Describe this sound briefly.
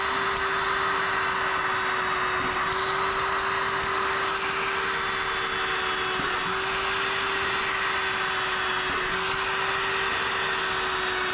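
Corded electric drill running continuously at a near-constant pitch while it drills holes through a plastic barrel lid.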